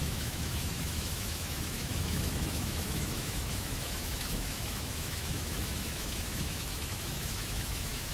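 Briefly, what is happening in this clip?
Steady rain falling.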